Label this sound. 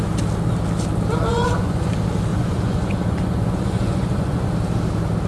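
waterbird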